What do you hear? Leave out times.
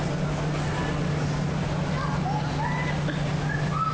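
A steady, loud low hum, like machinery or building ventilation, running unchanged, with a few faint distant voices over it.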